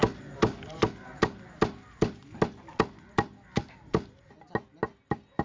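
Wooden pestle pounding dried red chillies in a stone mortar, a steady thud about two or three times a second. About four seconds in, the strokes turn lighter and quicker.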